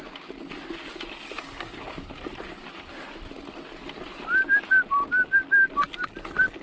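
Someone whistling a quick run of about ten short notes, starting about four and a half seconds in, over a steady background hiss.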